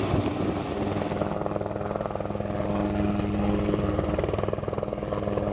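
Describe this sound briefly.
Military helicopters' rotors and turbine engines running, a steady, dense noise whose character shifts several times as one shot gives way to another.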